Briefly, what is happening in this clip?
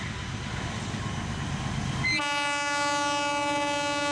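A pair of MLW diesel locomotives approaching and passing, their engines running louder as they near.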